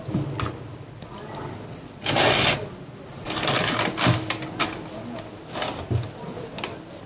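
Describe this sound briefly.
Baking paper rustling and crinkling in short bursts, with small clicks and taps, as whole sea bass are turned and brushed with sauce on a paper-lined baking dish.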